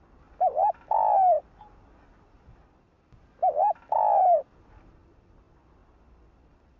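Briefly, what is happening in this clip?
Spotted dove cooing.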